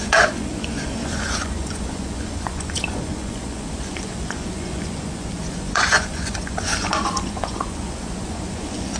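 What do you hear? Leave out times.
Metal teaspoon clicking and scraping against a thin plastic yogurt cup.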